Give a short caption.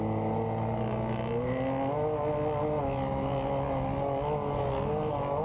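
Polaris RZR Turbo side-by-side's engine heard from the cockpit, its revs rising and falling with the throttle over the dunes.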